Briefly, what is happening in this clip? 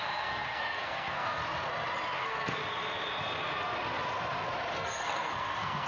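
Steady din of a busy volleyball gym, echoing in the large hall: volleyballs struck and bouncing on the hardwood floor, with scattered sharp hits, short high squeaks and a background of voices.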